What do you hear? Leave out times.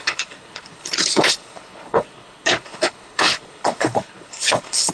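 Cardstock being scored and cut on a sliding paper trimmer.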